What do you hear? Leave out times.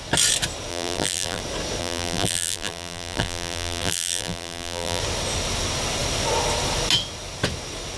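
Ratcheting torque wrench tightening the propeller's castle nut toward its 25.8 foot-pound spec.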